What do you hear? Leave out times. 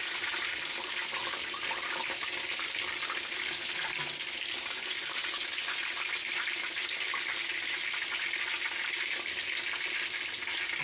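Chapli kababs shallow-frying in hot oil in a cast-iron skillet: a steady crackling sizzle.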